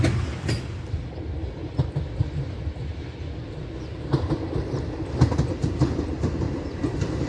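SM30 diesel shunting locomotive running as it approaches, hauling passenger coaches. Its engine rumbles steadily, and now and then a sharp click comes as the wheels cross rail joints.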